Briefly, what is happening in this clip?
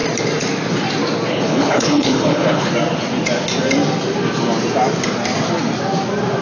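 Scattered sharp clicks and clinks, a dozen or so at uneven spacing, over a steady murmur of indistinct voices.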